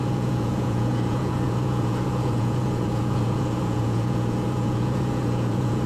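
Steady low hum under an even hiss: indoor room tone.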